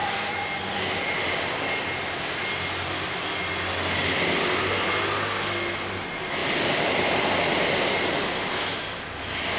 大仁街, Tamsui District - Construction Sound and Exercise sound alarm
Construction Sound, Exercise sound alarm
Zoom H2n MS+XY
Tamsui District, New Taipei City, Taiwan, April 2016